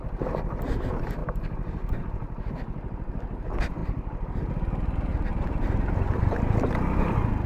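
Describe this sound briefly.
Hero Splendor motorcycle's small single-cylinder engine running while the bike rides over a rough, rocky trail, with frequent knocks and rattles from the stony ground.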